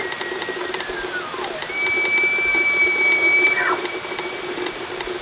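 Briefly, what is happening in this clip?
Bull elk bugling.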